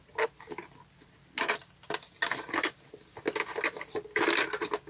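Light, irregular clicks, taps and rustles of a plastic bento box and its cutlery being handled and fitted together.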